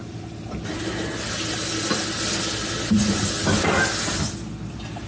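Kitchen faucet running into the sink for about four seconds, starting about a second in and shutting off near the end, with a couple of sharp knocks partway through.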